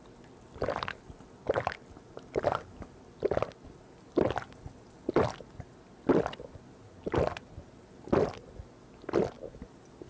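A person gulping down a glass of orange soda in one go: a steady run of swallows, about one a second.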